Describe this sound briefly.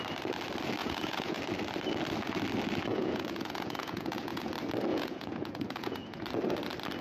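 Fireworks going off.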